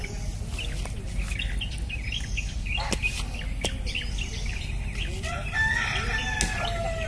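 Birds chirping, many short calls throughout, with a longer, lower call about five and a half seconds in.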